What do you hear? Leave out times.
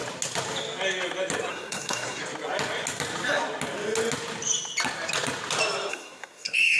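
A volleyball bouncing and being struck on a sports-hall floor, with short sharp knocks throughout.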